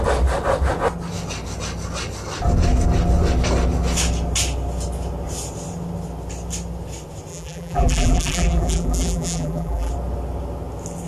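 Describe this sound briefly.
Eerie horror-film score.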